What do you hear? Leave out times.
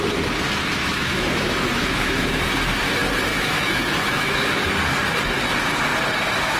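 N-scale model steam locomotive and coaches running on the track.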